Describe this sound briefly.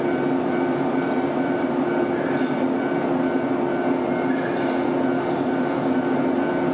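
A JNR 115-series electric multiple unit stands with its onboard equipment running, making a steady hum.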